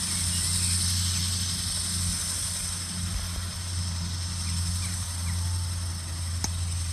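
Case MXU 130 tractor engine running steadily under load, pulling a fertiliser spreader, heard as a continuous low hum. A steady high hiss runs over it.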